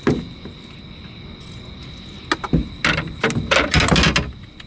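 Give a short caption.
Knocks and thumps on a boat as fishing gear is handled aboard: a few single knocks.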